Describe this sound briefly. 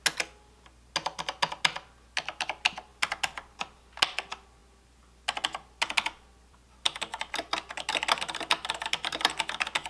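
Typing on a Logitech G613 mechanical keyboard with Romer-G tactile switches.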